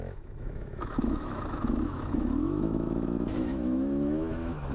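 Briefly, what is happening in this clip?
Dirt bike engine running at low speed over rough trail, with frequent knocks, clatter and scraping as the bike works over rocks and roots.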